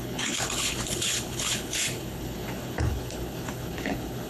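A plastic shaker bottle of garlic seasoning is shaken several times in quick succession, its granules rattling and sprinkling onto meat on a foil-lined sheet pan. About three seconds in there is a single hard knock as the bottle is set down, then a few light clicks.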